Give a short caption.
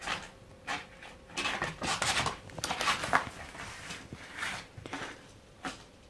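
A cat's claws scratching and batting at the mesh and fabric of a Sleepypod carrier's dome lid.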